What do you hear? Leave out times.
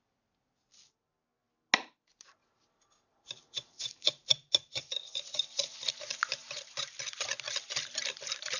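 Wire whisk beating an egg mixture in a glass bowl.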